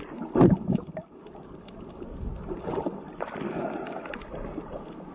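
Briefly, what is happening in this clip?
Muffled underwater noise picked up by a submerged camera: water gurgling and sloshing irregularly, with a few louder knocks.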